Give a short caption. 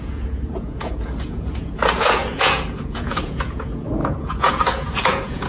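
Sharp plastic clicks and knocks as a Roboclean mini power nozzle is fitted onto a vacuum cleaner's hose handle and its cable plugged in.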